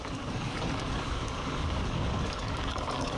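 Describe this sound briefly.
A 2021 Giant Trance X mountain bike riding along a dirt singletrack. Wind buffets the microphone over the rush of the tyres on dirt, with small clicks and rattles from the bike.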